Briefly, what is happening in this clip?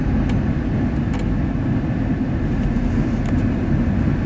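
Steady low rumble of vehicle engines and tyres moving slowly along a street: a tiller ladder fire truck driving just ahead of the following vehicle, with a faint hum under it and a few light clicks.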